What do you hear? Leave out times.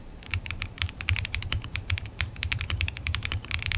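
Typing on a KBDcraft Adam mechanical keyboard with lubed linear switches (Switch S² Engine), double-shot keycaps and a case built from Lego bricks. It begins with a few separate clicks.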